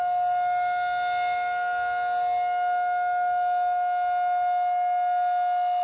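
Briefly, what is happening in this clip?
Federal Signal 2001-SRN electromechanical siren sounding its Full Alert signal: one steady, unchanging tone, loud, that swells and fades slowly as the horn rotates.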